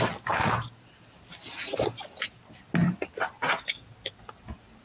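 Handling noises picked up by a video-call microphone: a rustle in the first second, then scattered small clicks and taps.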